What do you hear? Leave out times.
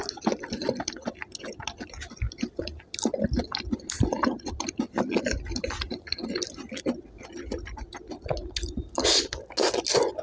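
Close-miked mouth sounds of eating a dal-and-rice meal by hand: wet chewing and squishing with crunchy bites. The sound is a stream of small clicks and smacks, with a few louder bursts.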